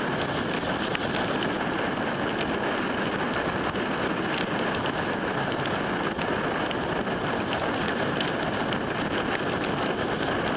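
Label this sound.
wind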